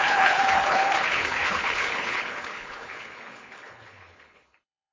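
Audience applauding, with a single held high note from someone in the crowd in the first second. The clapping dies away over the last few seconds and then cuts off.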